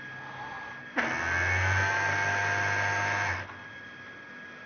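Industrial overlock sewing machine running at speed while sewing the side seam of a T-shirt. It starts suddenly about a second in, runs steadily for about two and a half seconds, then stops.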